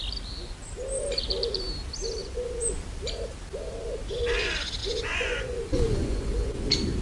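Common wood pigeon cooing: a run of about ten short, low coo notes, with the high chirps of small birds over it and two harsh calls from another bird about four and a half and five and a half seconds in.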